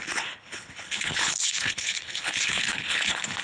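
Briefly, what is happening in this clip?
A food wrapper being crumpled and rustled.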